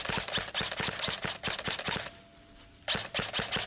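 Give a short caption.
Airsoft electric rifle (AEG) firing full-auto in four bursts of rapid clicking shots.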